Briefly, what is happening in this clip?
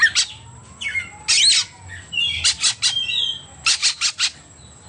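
Oriental magpie-robin (kacer) singing hard in fighting mood: fast runs of whistled notes mixed with harsh squawks and rasping calls, phrase after phrase with only short pauses.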